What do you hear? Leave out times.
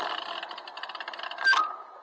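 Muffled riding noise from a bicycle, heard through a waterproof camera housing on the handlebars: a steady hum with a few held tones that slowly fades as the bike slows.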